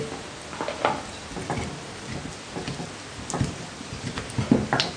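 A metal spoon stirring a thick cornstarch-and-water slime in a glass bowl: soft, irregular wet scrapes and squelches, with a sharper tap about five seconds in.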